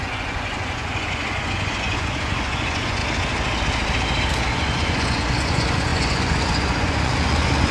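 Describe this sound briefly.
Class 47 diesel locomotive's Sulzer 12-cylinder engine working hard under power as it approaches, growing steadily louder.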